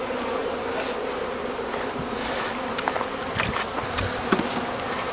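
Steady buzzing hum of a colony of about ten thousand honeybees flying around their hive after being newly installed from a package. A few light clicks come in over the hum in the second half.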